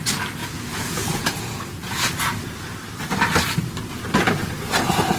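Scattered light clicks, taps and rustles of boxed toys and plastic figures being handled on a shelf.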